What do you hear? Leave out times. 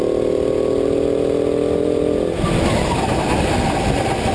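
Go-kart engine heard from the driver's seat while lapping a track.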